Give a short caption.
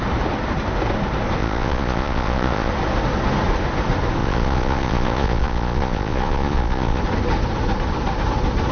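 Model steam train with realistic sound running past: a steady rumble of the train on the move.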